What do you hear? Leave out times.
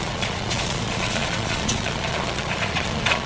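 The 11-horsepower engine of a Zenoah SR110-1 self-propelled chipper-shredder running steadily.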